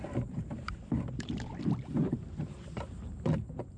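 Water splashing and sloshing at the side of a plastic kayak, with irregular knocks on the hull, as a caught jack crevalle is handled over the side on a fish grip. Wind rumbles on the microphone.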